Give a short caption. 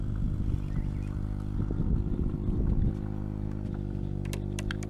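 Fishing boat's engine running steadily.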